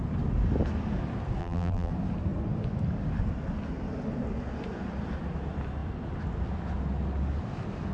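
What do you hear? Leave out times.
Road traffic: cars passing on a city street.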